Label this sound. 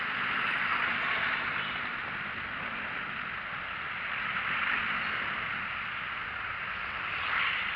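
vehicle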